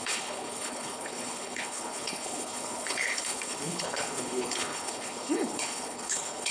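Steel knife and fork clinking and scraping on a ceramic plate while a steak meal is cut and eaten: a few sharp clinks spread through, coming closer together near the end.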